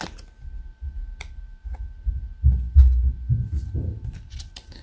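Handling noise from trading cards being sorted by hand at a wooden table: irregular low bumps and thuds with a few light clicks as cards are moved and set down. A faint steady hum sits underneath.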